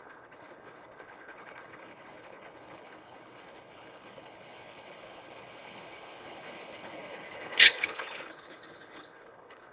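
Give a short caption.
Scattered metal clanks and knocks, about seven.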